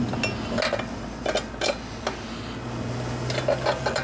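Irregular sharp metallic clicks and clinks, about half a dozen, as the valve lifters and nearby parts are handled and shifted inside the open crankcase of a Briggs & Stratton single-cylinder OHV Intek engine. A steady low hum sits underneath.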